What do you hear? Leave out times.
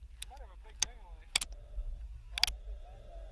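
Muffled underwater sound picked up by a submerged camera: a deep steady rumble and a droning hum, with sharp knocks now and then.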